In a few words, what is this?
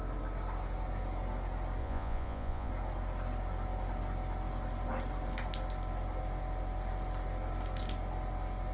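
air compressor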